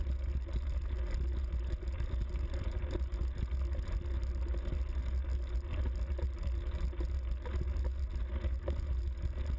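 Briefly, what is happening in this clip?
Steady rumble of a vehicle riding along a grassy forest track, with wind buffeting the microphone of the camera mounted on it.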